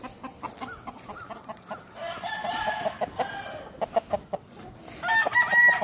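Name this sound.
chicken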